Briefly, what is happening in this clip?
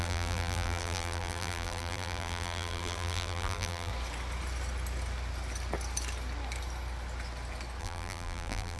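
Road traffic going by on a city street.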